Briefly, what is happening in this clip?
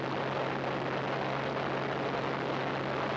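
Maule M7-260 amphibian's six-cylinder Lycoming piston engine and propeller droning steadily in cruise flight: a strong low hum over a constant rushing noise.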